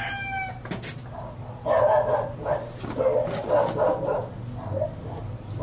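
A rooster crowing, its call ending within the first second, followed by a dog barking in a quick run of short barks.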